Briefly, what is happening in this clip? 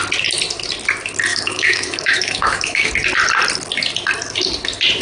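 Gujiya (maida-dough pastries) deep-frying in hot oil in a kadai.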